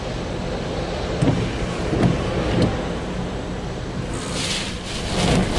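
Storm wind and waves breaking on a seawall: a steady low rumble with a few dull thumps, then about four seconds in a rising hiss of wind and spray.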